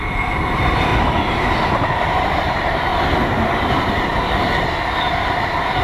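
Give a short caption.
NSW TrainLink V-set double-deck electric intercity train passing through the station without stopping.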